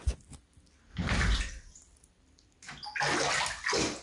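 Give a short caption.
A serval pawing and splashing in shallow bathtub water as it fishes for small live fish, in three bouts of splashing.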